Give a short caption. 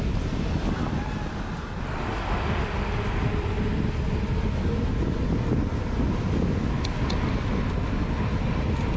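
Wind rushing over an action camera's microphone.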